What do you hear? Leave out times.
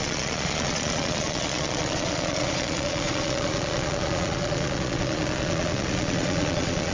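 Vought F4U Corsair's Pratt & Whitney R-2800 18-cylinder radial engine running steadily at low taxi power, with the propeller turning. The engine note wavers slightly in pitch.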